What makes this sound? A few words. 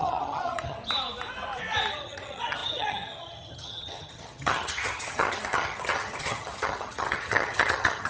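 voices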